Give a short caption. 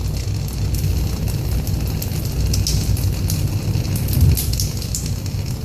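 A shower of burning sparks crackling and fizzing in quick, irregular snaps over a steady low rumble.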